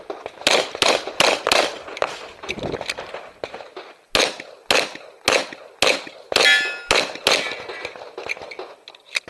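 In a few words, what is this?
pistol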